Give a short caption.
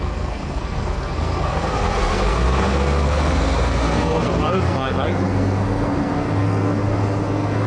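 Diesel bus engines running in a street.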